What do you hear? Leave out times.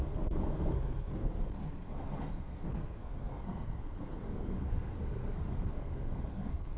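Running noise of a JR East E231-800 series commuter train at speed (about 85 to 90 km/h), heard inside the passenger car: a steady, loud rumble of wheels on the rails.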